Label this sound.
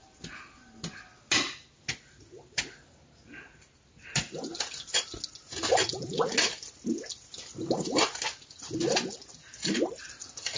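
hoe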